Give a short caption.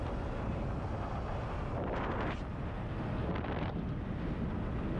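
Wind buffeting the camera's microphone on a moving bike: a steady, loud rush.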